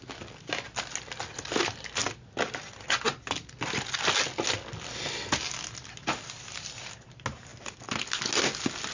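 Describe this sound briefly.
Foil trading-card pack wrappers of 2023 Topps Chrome Cosmic crinkling and tearing as packs are ripped open and the cards handled.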